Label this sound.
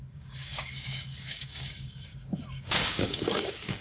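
leaves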